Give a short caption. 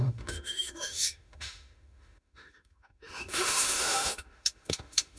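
Handling noise inside a metal tumble dryer drum.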